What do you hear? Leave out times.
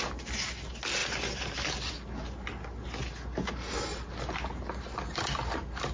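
Paper banknotes and a clear plastic cash envelope rustling and crinkling as they are handled, in short irregular bursts with a few louder crackles.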